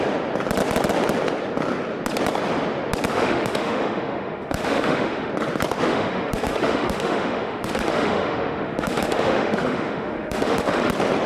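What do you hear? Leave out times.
Consumer aerial fireworks going off in a continuous barrage.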